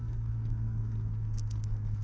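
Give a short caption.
Car engine and road noise heard from inside the cabin at a steady cruise: a low, even engine drone over tyre rumble, with a few light ticks and rattles.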